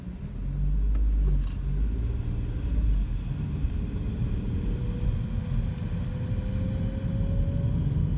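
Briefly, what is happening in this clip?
Car engine and road noise heard from inside the cabin as the car pulls away.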